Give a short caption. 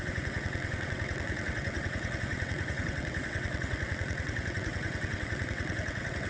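Small engine driving a water pump that is draining a fish pond, running steadily with a fast, even chugging beat.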